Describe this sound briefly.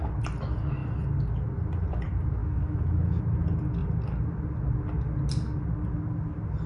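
A person chewing a bite of cheeseburger with a thick, dense bun: soft wet mouth clicks over a steady low hum.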